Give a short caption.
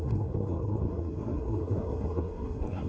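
Mountain bike rolling fast down a dirt trail and onto gravel: a steady rumble of tyres and wind on the microphone.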